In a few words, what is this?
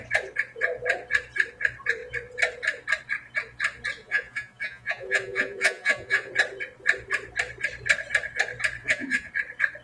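ticking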